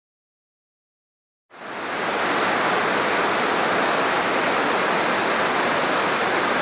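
Silence for about two seconds, then the steady rushing of a small waterfall cascading into a river fades in and holds unchanged.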